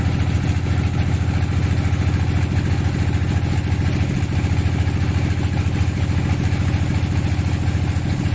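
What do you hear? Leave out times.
An engine running steadily at idle, an even low drone that does not change.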